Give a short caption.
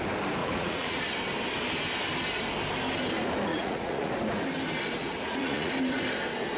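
Two coupled TerraSur UTS electric passenger trainsets passing close by at speed: a loud, steady rush of steel wheels on rail with clickety-clack over the rail joints.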